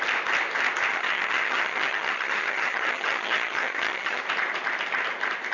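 Audience applauding: many hands clapping together in a dense, steady patter that starts to thin out at the very end.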